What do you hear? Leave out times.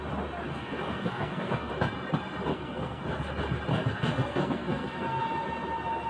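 Train passing on the track, its wheels clattering over rail joints with a dense run of irregular clicks and knocks.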